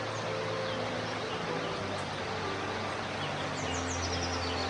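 Shallow forest stream running over rocks with a steady rush, with a few short high bird chirps.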